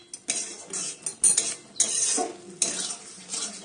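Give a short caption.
A long metal spatula scraping and stirring thick masala around a metal kadai.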